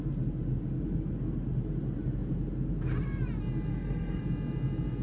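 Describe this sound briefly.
Steady low rumble of a Boeing 737's engines and airflow heard from inside the cabin in flight.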